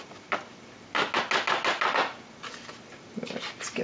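A folded cardstock card tapped on its edge against paper on a tabletop, a quick run of about eight sharp taps starting about a second in, knocking the loose glitter off the glued marks.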